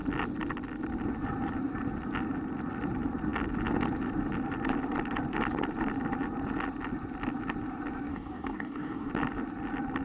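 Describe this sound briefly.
Mountain bike riding over a leaf-covered forest dirt trail: a steady rumble of tyre and wind noise, with frequent sharp clicks and rattles from the bike jolting over bumps.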